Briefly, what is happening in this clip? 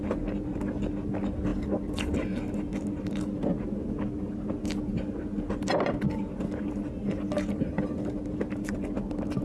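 Close-up eating sounds: fingers picking and scraping chopped herb leaves on a plate and a mouth chewing.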